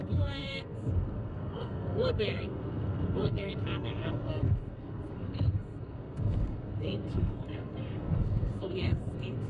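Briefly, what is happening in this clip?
A woman talking inside a moving car, over the steady low rumble of road and engine noise in the cabin.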